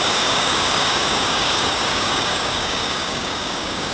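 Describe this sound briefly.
JetCat model jet turbine running steadily with a high whine over rushing air, heard close up from on board the Boomerang Elan.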